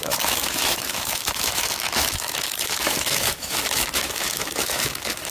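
Clear plastic bag crinkling and crackling as hands pull it off a new harmonic balancer in its cardboard box: a dense, continuous run of crackles.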